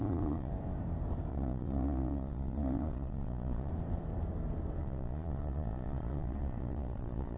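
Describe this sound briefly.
Dirt bike engine running while riding a sandy trail, its note rising several times as the throttle opens, over a heavy low rumble of wind on the microphone.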